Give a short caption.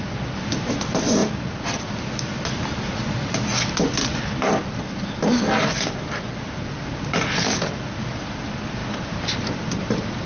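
Scattered light clicks and knocks of a hand handling a loose laptop keyboard and its plastic casing, over a steady low background hum.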